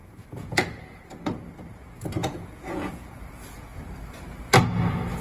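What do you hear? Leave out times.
Long steel pry bar levering and knocking against a railcar's riveted steel underframe: about six separate metal clanks and bangs.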